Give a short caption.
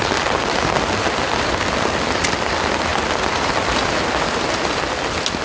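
Steady rain falling on a greenhouse's polythene sheeting.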